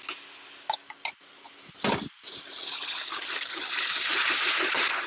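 Pieces of hen sizzling in coconut milk in a hot frying pan, with the sizzle growing louder over the last few seconds as the milk reduces and the chicken starts to caramelise. A couple of sharp clicks of the utensil against the pan come near the start, and a knock a little after two seconds.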